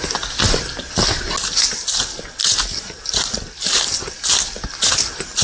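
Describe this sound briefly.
Footsteps of hikers walking along a forest trail, shoes crunching on dry fallen leaves and loose stones at a steady walking pace.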